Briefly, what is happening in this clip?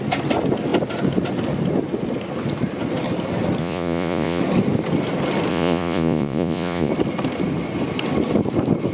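Live-steam miniature locomotive running along the track, with rapid chuffing from its chimney and the clatter of its wheels on the rails.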